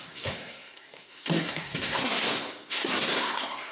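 Rummaging through a cardboard box of foam packing peanuts, with plastic bubble wrap crinkling: a single light click, then busy, uneven rustling from about one and a half seconds in.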